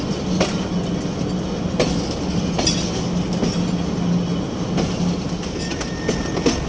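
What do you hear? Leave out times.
Passenger train running on its rails, heard from an open coach door: a steady rumble of wheels with scattered clicks at the rail joints and a few faint wheel squeals.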